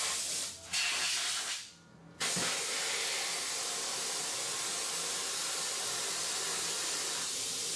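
Compressed air hissing at a race truck's front wheel: two short blasts, a brief gap, then a long steady hiss.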